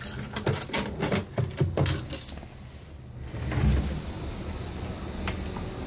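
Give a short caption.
A bunch of keys jangling and clinking in a lock on a slot-machine cabinet as the bottom cover is opened.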